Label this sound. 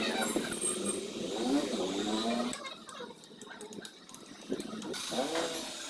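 engine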